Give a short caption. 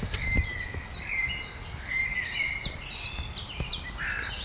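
Small songbirds singing.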